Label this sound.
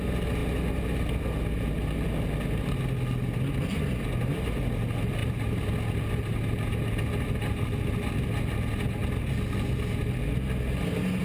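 race car engine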